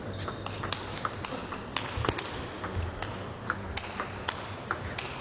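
Table tennis rally: a celluloid ball being struck back and forth, making a quick, irregular series of sharp clicks and short pings off the rubber-faced paddles and the table.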